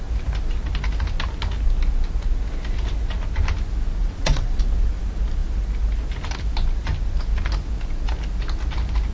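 Typing on a computer keyboard: irregular runs of keystrokes, with one sharper key hit just before the middle and a short pause after it before the typing resumes.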